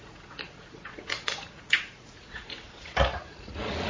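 Close-miked eating of black bean noodles: wet chewing and mouth noises, with a few sharp clicks about one and a half seconds in and a louder, longer noisy stretch near the end.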